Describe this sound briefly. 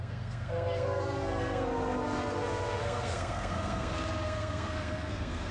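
Diesel freight locomotives rumbling past a grade crossing.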